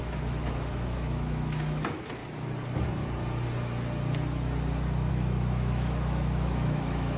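Small engine of a motorized concrete power buggy running steadily as it drives loaded with concrete, getting a little louder toward the end as it comes closer. A single knock about two seconds in.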